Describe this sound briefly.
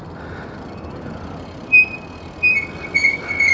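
High-pitched squeal from a Fly Bikes BMX being ridden.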